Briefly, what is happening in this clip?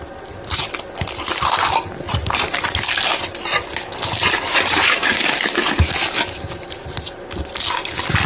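Foil wrapper of a large Kinder Surprise egg being peeled and torn off by hand.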